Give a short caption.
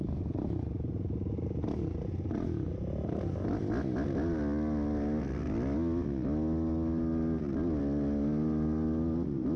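Single-cylinder sport quad engine heard from onboard, running unevenly at low speed with some clatter.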